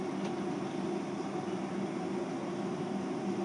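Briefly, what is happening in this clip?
Steady room tone: an even, unbroken hum of room ventilation or equipment fans, with no distinct events.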